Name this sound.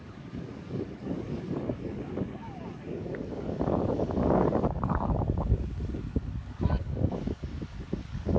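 voices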